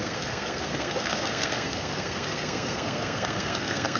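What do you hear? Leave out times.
Steady rush of river water flowing past, with a few faint clicks from a wet cast net being handled.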